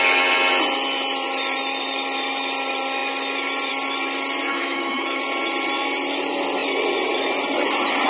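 Hand-held angle grinder with a polishing pad running at a steady whine while it polishes the cut edge of a granite sink opening. A rougher grinding noise comes in near the end.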